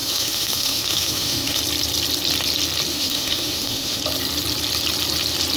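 Chopped onions and dried red chillies frying in hot oil in a pot, a steady sizzling hiss with faint crackles, as the onions are fried toward brown.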